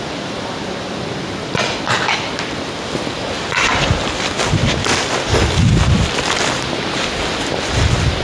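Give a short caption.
Paintball markers firing in short bursts of quick pops, with pauses between volleys and a few single shots.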